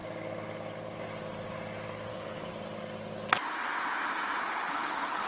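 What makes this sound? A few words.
motor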